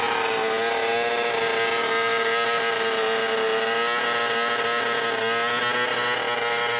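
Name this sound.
motorcycle engine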